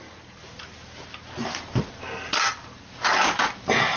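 A tuned Ruger Air Magnum break-barrel spring-piston air rifle fires once: a sharp crack just past halfway, with the pellet reading about 1,214 fps, faster than sound. Soft knocks come before it, and a second loud burst of knocks follows about a second later.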